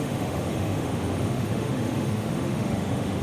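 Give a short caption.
Steady outdoor city ambience, a low hum of traffic and crowd.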